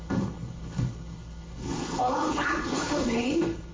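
A single sharp knock a third of a second in as kitchen containers are put onto a cupboard shelf, followed by a woman talking softly.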